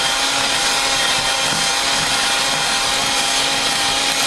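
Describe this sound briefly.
Electric hand mixer running steadily with an even motor whine, its beaters working through a thick, dry mix of crushed pineapple and instant pudding powder in a glass bowl.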